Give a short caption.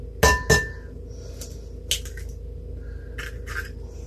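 An egg tapped against the rim of a glass mixing bowl to crack it.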